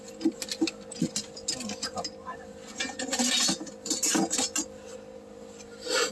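Gear being handled and pulled out of an ice-fishing sled: scattered clinks, knocks and rustles, with a longer scraping rustle a little before three and a half seconds in and another near the end, over a faint steady hum.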